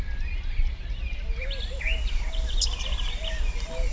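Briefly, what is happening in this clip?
Several birds chirping and calling.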